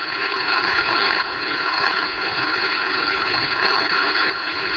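Steady hiss of band noise from a CB radio receiver on upper sideband, with no readable station coming through.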